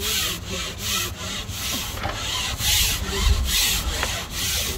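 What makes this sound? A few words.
rubbing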